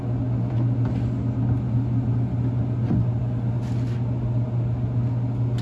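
Steady low machine hum, like a fan or motor running. A brief light clatter comes about three and a half seconds in.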